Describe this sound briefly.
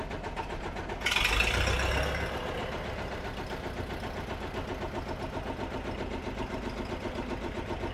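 McCormick-Deering W4 tractor's 152 cubic inch International petrol engine idling steadily.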